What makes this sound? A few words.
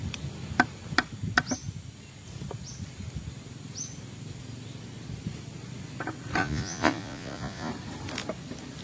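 knocking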